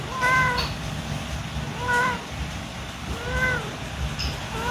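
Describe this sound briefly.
Newborn kittens mewing.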